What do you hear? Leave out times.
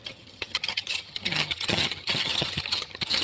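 Plastic wrapping of frozen-food packages crinkling and rustling, with cardboard boxes knocking and sliding against each other as they are shifted by hand.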